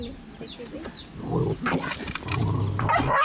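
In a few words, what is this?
dog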